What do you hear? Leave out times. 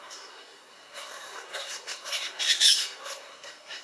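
Parakeets calling in short, scattered bursts.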